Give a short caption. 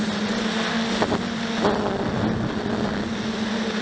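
Blade 350 QX quadcopter's brushless motors and propellers humming steadily in flight, with wind buffeting the onboard microphone.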